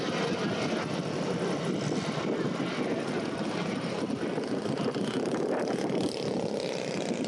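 Kolm four-stroke boxer engine and propeller of a clipped-wing Cub model plane in flight, running steadily. The drone is softer and less distinct than just before, as the plane flies farther off.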